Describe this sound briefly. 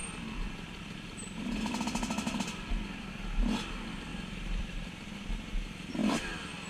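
Dirt bike engine running and revving on a rough forest trail, with frequent sharp knocks and clatter as the bike jolts over bumps and ruts.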